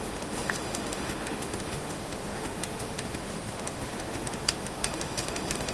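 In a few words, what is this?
ratchet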